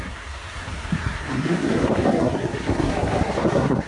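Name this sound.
wind noise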